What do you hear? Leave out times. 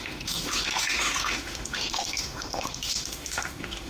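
A spoon and ladle clinking against a bowl while liquid sauce is ladled and dripped over a bowl of boiled eggs. Short clicks and clinks run throughout.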